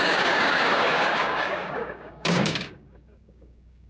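Studio audience laughing, fading over about two seconds, then a single door slam about two and a half seconds in.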